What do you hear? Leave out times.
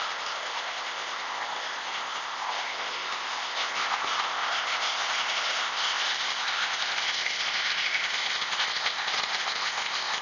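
Lionel O gauge toy train running on its metal track.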